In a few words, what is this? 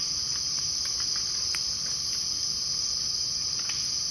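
insects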